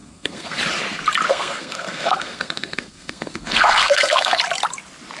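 Water sloshing, trickling and dripping in two stretches, about half a second in and again around three and a half seconds in, as a hand reaches into shallow lake water to catch crayfish.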